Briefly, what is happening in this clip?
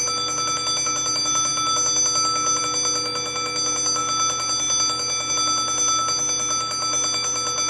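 1950s Westclox Big Ben Chime Alarm wind-up alarm clock ringing its alarm: a rapid, continuous metallic ringing made of several steady bell tones.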